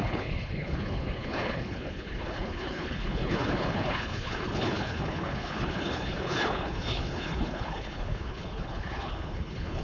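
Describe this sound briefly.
Jet airliner engines running at close range: a low rumble throughout.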